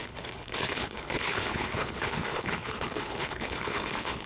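Clear plastic bag crinkling as it is handled and squeezed in the hands, in irregular crackles.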